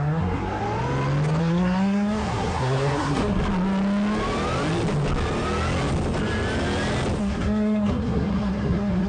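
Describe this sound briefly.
Nissan S14's 2JZ-GTE straight-six revving hard up and down with tyre squeal from wheelspin.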